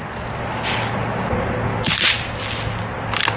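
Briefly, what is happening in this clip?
Henry Golden Boy .22 LR lever-action rifle firing CCI Quiet subsonic rounds.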